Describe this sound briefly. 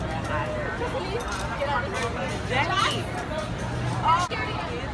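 Background chatter of several people's voices, none of it clear, over a steady low hum.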